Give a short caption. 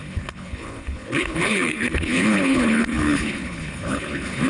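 Motocross bike engine revving hard and dropping back over and over as it is ridden on a dirt track.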